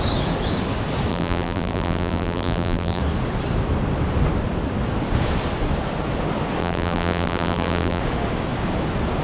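Ocean surf washing and breaking against a rock ledge, with wind rumbling on the microphone; one wave comes in a little louder about halfway through.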